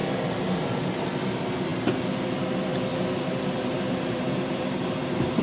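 Jägermeister tap machine's chiller running with a steady hum, plus a few faint knocks as a bottle is seated upside down in its holder.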